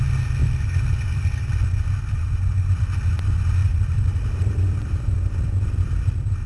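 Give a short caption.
Sports car being driven with a steady low engine drone and road noise.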